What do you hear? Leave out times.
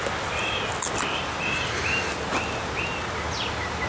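A knife cutting and breaking open a crisp red bell pepper.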